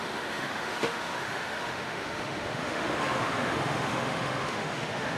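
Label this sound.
vehicle engine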